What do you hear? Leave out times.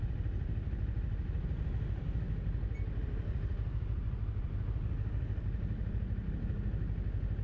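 Rusi Cyclone 400S motorcycle on the move, its engine running steadily under a dense low rumble of wind and road noise.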